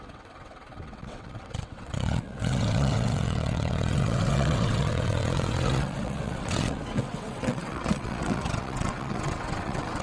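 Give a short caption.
Mahindra Arjun 555 DI tractor's diesel engine running hard at steady high revs while working through water.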